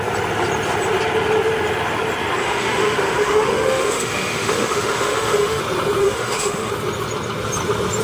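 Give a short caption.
Komatsu crawler bulldozer's diesel engine running steadily under load as the dozer pushes loose stone and soil, with scattered sharp clanks and knocks from its tracks and the rocks.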